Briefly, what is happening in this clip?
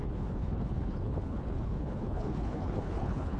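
Steady road and wind noise from a car driving along, a constant low rumble with wind buffeting the microphone.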